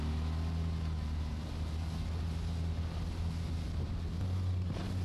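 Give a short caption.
Small four-stroke Tohatsu outboard motor opening up.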